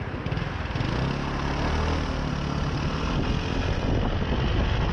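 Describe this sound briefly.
Motorcycle engine pulling away and picking up speed.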